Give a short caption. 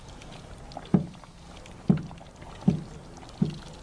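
Metal ladle knocking and scraping against a cast-iron potjie pot while scooping and stirring a stew, with liquid slopping.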